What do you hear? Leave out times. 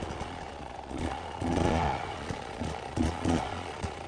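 Hard enduro dirt bike's two-stroke engine revving in repeated sharp blips, each rise in pitch falling straight back.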